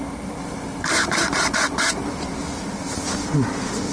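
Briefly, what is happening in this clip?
A flat bristle paintbrush scrubbing paint onto stretched canvas.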